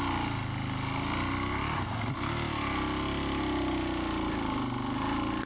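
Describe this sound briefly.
Adventure motorcycle engine working hard through a deep snow crossing, revving up and down again and again as the rider pushes the bike through.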